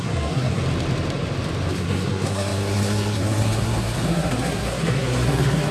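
Diesel engine of a Mercedes-Benz LO 814 bus running steadily while under way, heard from the driver's seat, with tyre and road noise.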